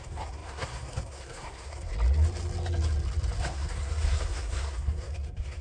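Rustling and crinkling of packaging as items are handled inside a cardboard box. A low car rumble joins in about one and a half seconds in.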